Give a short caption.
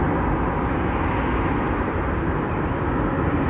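Boeing 737-800's CFM56-7B jet engines rumbling steadily as the airliner slows on the runway after landing. The sound fades gradually as it turns and rolls away.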